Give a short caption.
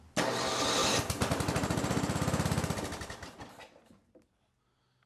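Tecumseh engine of an old MTD Yard Man snow blower firing up on starting fluid with no gas in the tank.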